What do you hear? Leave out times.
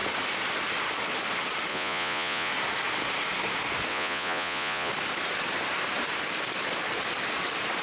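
Hailstorm: hail and heavy rain pelting down, a loud, dense, steady hiss made of countless small impacts.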